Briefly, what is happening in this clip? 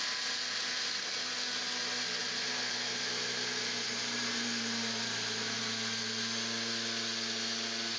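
Black+Decker angle grinder running at full speed, its cutting disc slicing through a plexiglass (acrylic) sheet: a steady high whine over a loud hiss from the cut.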